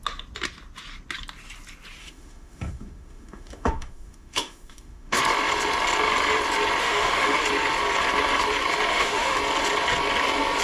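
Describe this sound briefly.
A few clicks and knocks.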